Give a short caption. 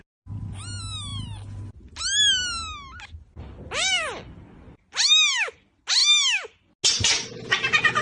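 A two-week-old kitten meowing.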